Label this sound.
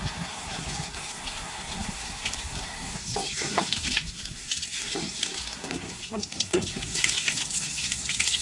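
water spray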